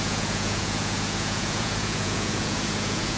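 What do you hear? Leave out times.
Ceccato Hydrus Tech gantry car wash running its brush wash: a steady rush of water spray and spinning wet brushes against the vehicle, over a low, steady motor hum.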